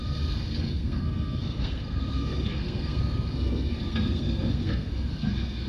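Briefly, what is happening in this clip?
Doosan DX225LCA excavator's diesel engine running steadily, a continuous low rumble, as the machine works its boom and arm.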